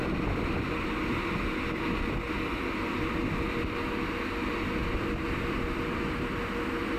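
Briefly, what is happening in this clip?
Steady drone of a ship's engines and deck machinery with a constant hum, mixed with wind buffeting the microphone.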